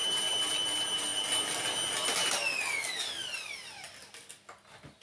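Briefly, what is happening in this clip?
Electric stand mixer running steadily at high speed, its whisks beating cake batter in the bowl.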